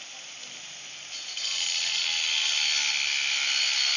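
Angle grinder working steel square tubing: a steady harsh hiss of the disc on the metal that gets clearly louder about one and a half seconds in, as it bears down harder, and then holds.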